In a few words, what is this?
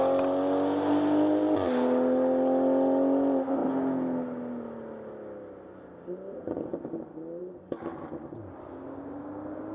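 car exhaust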